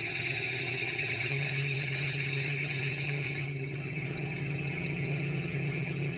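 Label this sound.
car engine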